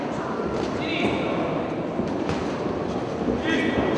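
Indistinct spectators' voices in a hall during an amateur boxing bout, with a high-pitched shout about a second in and another near the end.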